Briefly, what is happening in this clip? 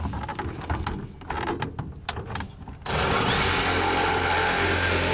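Light handling clicks and knocks as a screw is set against perforated metal hanger strap.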